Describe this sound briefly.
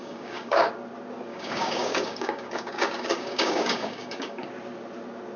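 Utensils knocking and scraping on a plate as a bite of barbecued rib is cut off with a fork.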